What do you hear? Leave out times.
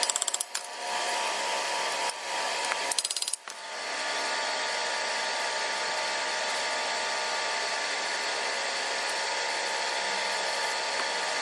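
Power tools working steel rod.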